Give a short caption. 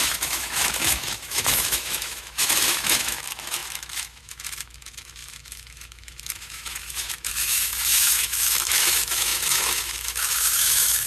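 Sheet of thin artist tissue paper rustling and crinkling as it is handled and rubbed down flat by hand onto a gel printing plate, in swells of rustling with small clicks.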